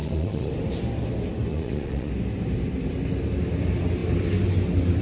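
A steady low outdoor rumble with a faint hiss above it, slowly growing louder, with faint clicks about half a second and half a second in.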